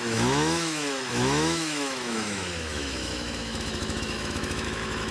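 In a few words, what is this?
brush cutter engine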